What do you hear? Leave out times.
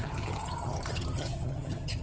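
Hands squishing and crumbling wet sand and dirt clumps in a bucket of water: wet stirring and sloshing with many small clicks of breaking grit.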